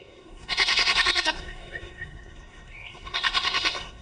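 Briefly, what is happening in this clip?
Goats bleating.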